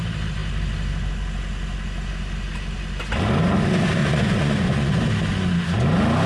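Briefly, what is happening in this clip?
2025 Aston Martin Vantage's 4.0-litre twin-turbocharged V8 at the exhaust, in its standard exhaust setting.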